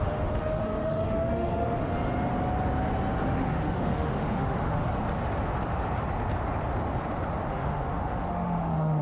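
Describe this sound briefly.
Car engine at speed on a race track, buried under heavy wind and road noise.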